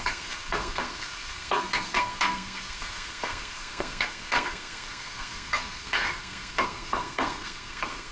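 Ground beef and onion sizzling on a Blackstone flat-top griddle, with a metal utensil clacking and scraping against the steel cooktop in irregular strokes, two or three a second, as the meat is broken up and stirred.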